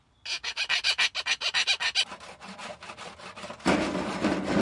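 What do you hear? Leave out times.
Quick back-and-forth rasping strokes of a hand tool worked on the workbench, in two short bouts.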